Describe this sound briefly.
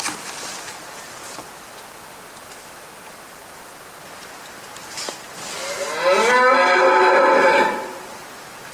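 A wapiti bugle.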